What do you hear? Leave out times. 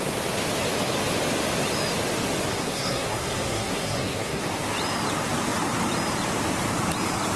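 Surf breaking and washing over rocks below a sea cliff, a loud steady rush.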